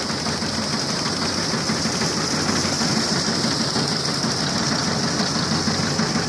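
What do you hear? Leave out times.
Multicrop thresher driven by a 5 HP diesel engine, running steadily with a rapid knocking beat and a steady high hiss over it as crop is fed through.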